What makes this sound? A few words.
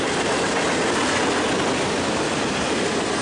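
freight train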